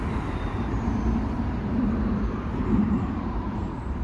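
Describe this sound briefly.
Steady rumble of road traffic, swelling a few times as vehicles pass.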